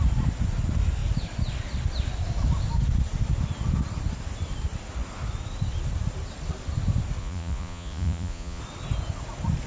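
Forest ambience: a steady high insect drone with a few short, faint bird chirps over irregular low rumbling.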